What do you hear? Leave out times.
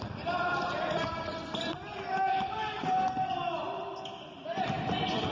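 A basketball bounced on a hardwood gym court during play, with spectators' voices calling out over it.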